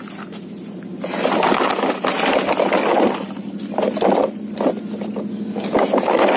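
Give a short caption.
Plastic toy dump truck dragged on a string over gritty dirt.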